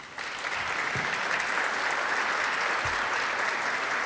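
Audience applauding: many hands clapping together, starting a moment in and holding steady.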